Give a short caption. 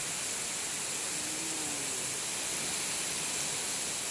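Heavy rain pouring steadily, heard from under a corrugated metal roof.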